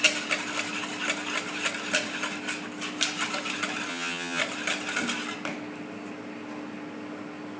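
Stainless wire balloon whisk beating a runny mixture in a plastic mixing bowl: a fast, irregular run of clicks and taps from the wires striking the bowl, stopping about five and a half seconds in. A steady low hum runs underneath.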